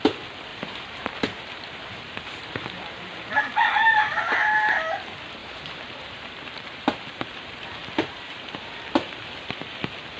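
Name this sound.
rain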